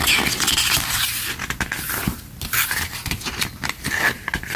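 Glossy pages of an album photobook being handled and turned: crisp paper rustling with a string of sharp paper clicks and snaps, the loudest near the end.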